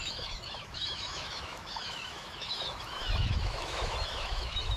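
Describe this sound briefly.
A flock of seabirds calling over a sand eel blitz: many short, arched, high cries overlapping without pause.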